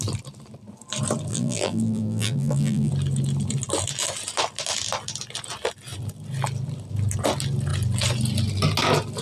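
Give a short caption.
Bubble-wrap packaging being handled and cut open with scissors: scattered crinkles, crackles and small sharp clicks over a low steady hum.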